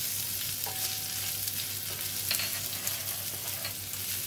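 Carrots and snow peas sizzling in hot oil in a nonstick wok while a wooden spatula stirs and scrapes them around the pan. A steady low hum runs underneath.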